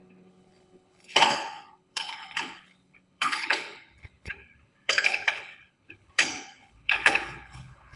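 A steel wrench clinking against the chrome connecting legs and wall flanges of a wall-mounted sink mixer as it is set on and turned to tighten them: about eight sharp metallic clinks, unevenly spaced, each with a short ring.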